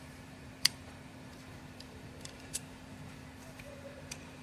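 A few small, sharp metal clicks as a screw and screwdriver are handled against a Penn Jigmaster 500S reel's side plate during reassembly. The loudest click comes about a second in.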